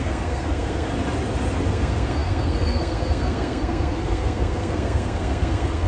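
Freight cars of a passing train rolling steadily along the rails, a continuous low rumble of wheels on track. A faint high wheel squeal rises and fades between about one and a half and three and a half seconds in.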